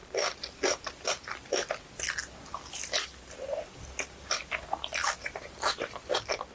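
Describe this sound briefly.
Close-miked biting and chewing of a flaky pastry.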